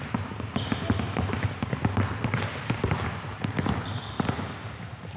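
Basketballs bouncing on a hardwood gym floor, an irregular run of dribbles, several bounces a second.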